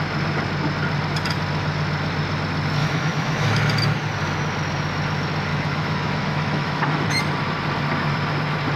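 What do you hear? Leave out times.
Komatsu bulldozer's diesel engine running steadily as the dozer crawls up onto the ramp of a self-loader truck.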